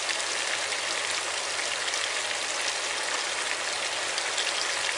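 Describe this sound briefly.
Coconut-milk red curry simmering in a pan on the stove.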